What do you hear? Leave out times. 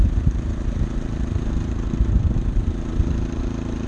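Small engine of a homemade motorized rail cart running steadily under way, with a low rumble from the cart rolling along the rails.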